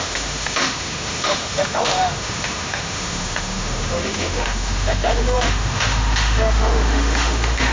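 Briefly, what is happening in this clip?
Metal spatula scraping and knocking against a steel frying pan as corn kernels and spring onions are stir-fried, over a steady sizzle.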